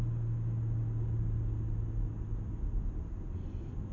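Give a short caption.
Toyota Camry Hybrid on the move: a steady low drone of engine and road noise.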